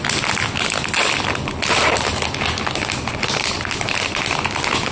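Plastic ice cream wrapper crinkling and tearing as it is pulled open by hand, with a louder rip about one and a half seconds in.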